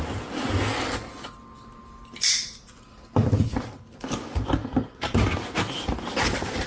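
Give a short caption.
A cardboard shipping box being cut open and unpacked: scissors snipping the packing tape, cardboard flaps knocking and scraping, and irregular clicks from handling.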